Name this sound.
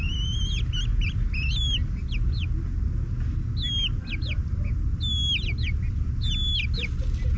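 chicken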